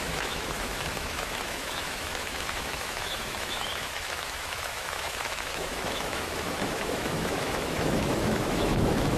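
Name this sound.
rain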